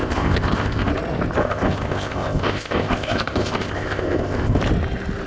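Enduro bike clattering down a rough, rocky trail: tyres crunching over stones and the bike rattling with constant irregular knocks, over a low rumble of wind on the microphone.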